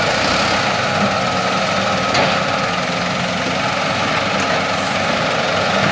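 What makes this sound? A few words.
dump truck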